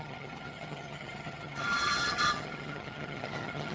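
Miniature steam locomotive's whistle giving one short toot, under a second long, about two seconds in, over steady background noise.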